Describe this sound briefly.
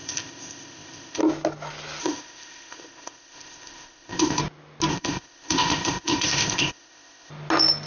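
Rusty steel RPG-7 launcher parts being handled and set down.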